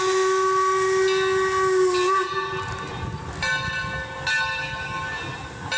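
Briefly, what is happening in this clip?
Torch Lake steam locomotive's whistle blowing two long blasts, a short one and a long one, the grade-crossing signal, over hissing steam and the regular beat of its exhaust as it pulls out with its train.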